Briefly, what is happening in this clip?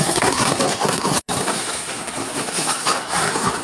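Kittens clambering over a play tent and its plastic tube frame.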